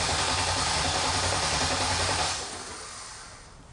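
Starter motor cranking the engine under load, a steady fast churning that fades away over the last second or so. The battery sags to about 11.1 volts while it cranks, and over 2 volts are lost through the wiring before reaching the starter.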